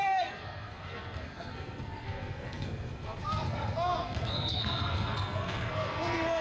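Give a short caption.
A basketball being dribbled on a hardwood gym floor.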